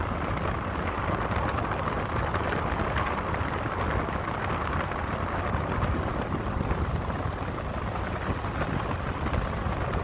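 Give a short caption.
Steady rush of wind over a phone microphone held outside the window of a Toyota Hilux on the move, mixed with the tyres rolling over a gravel road.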